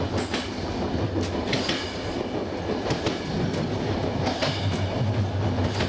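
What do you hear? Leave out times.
Passenger train running along the line, heard from the rear coach: wheels clicking over rail joints in a repeating rhythm over a constant low rumble of the running gear.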